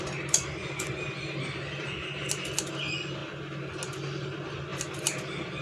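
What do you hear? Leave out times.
Several sharp clicks scattered over a steady low hum.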